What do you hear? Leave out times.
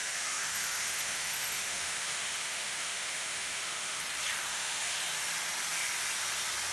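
Seasoned beef steaks sizzling steadily in a hot frying pan as they are laid in with tongs and begin to sear.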